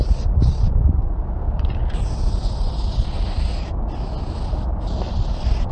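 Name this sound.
spray can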